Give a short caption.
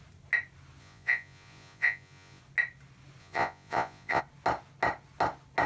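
Drumsticks playing even eighth-note strokes on a rubber practice pad, eight on each hand, over a metronome clicking at 80 beats a minute.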